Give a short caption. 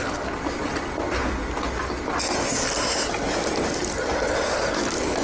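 Close-miked eating sounds: wet chewing of a vegetable and egg meal.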